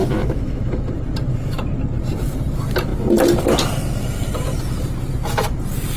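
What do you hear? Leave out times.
Light knocks and clicks from hand-bending a stuffing tube and handling the hull.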